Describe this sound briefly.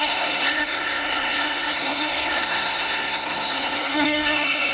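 Door-lock side-drilling CNC machine at work: its spindle motor runs at high speed with a steady whine over a dense hiss while it drills the lock holes into the edge of a wooden door.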